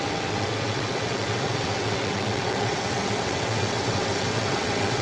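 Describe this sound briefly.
JR Freight EF210 electric locomotive moving along the yard tracks.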